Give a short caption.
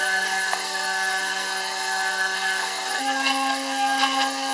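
Stepper motors of a homebuilt CNC driving the laser head around a cutting path.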